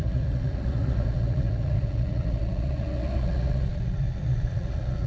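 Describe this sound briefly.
A motor vehicle's engine running on the road over a steady loud rumble. The engine note sits higher in the first part.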